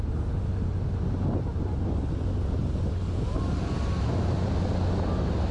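Small sightseeing cruise boat under way: a steady low engine drone with wind buffeting the microphone and water rushing past the hull. The hiss grows brighter about halfway through, as the boat passes under a low bridge.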